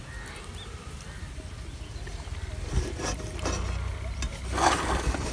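A slotted spatula clicking a few times against a nonstick frying pan, then a short scrape near the end, as egg-wrapped toast is turned in the pan, over a low wind rumble.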